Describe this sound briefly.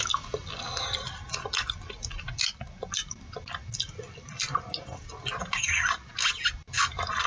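Close-miked eating of boiled artichoke leaves: wet smacking, clicking and chewing as the soft flesh is scraped off each leaf with the teeth.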